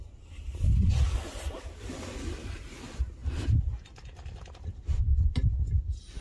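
Jacket rustling and low thumps as a person settles into a car's cargo area, then a quick run of lighter clicks about five seconds in as a small canister gas stove is being lit.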